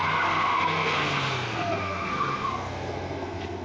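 Honda Civic's four-cylinder engine revving hard as its tyres squeal and spin through a donut. The squeal is loudest in the first two seconds, and the engine note falls away toward the end.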